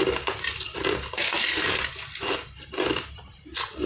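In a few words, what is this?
ice chewing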